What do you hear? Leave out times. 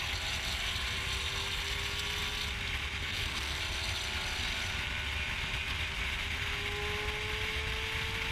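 Sport motorcycle engine running at a steady highway cruise under heavy wind rumble on the microphone.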